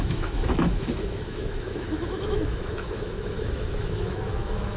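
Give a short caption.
Goats bleating: a few faint calls.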